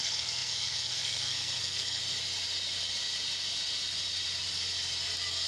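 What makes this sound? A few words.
cutting machine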